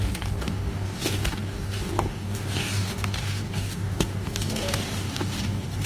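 Hands crumbling chunks of dry, crunchy floor material into powder: irregular sharp crackles and crunches with grit and dust trickling through the fingers, over a steady low hum.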